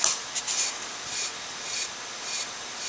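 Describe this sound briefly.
Praying mantis chewing through a large beetle's hard shell.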